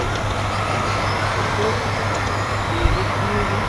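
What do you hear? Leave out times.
Radio-controlled model racing trucks running on the track: a faint, gliding whine of their electric motors over a steady low hum and background noise.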